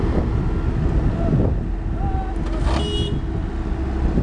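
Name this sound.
excavator engine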